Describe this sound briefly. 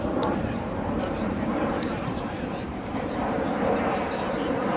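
Rumble of wind on the microphone mixed with players' voices.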